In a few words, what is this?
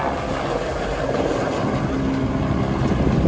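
helicopter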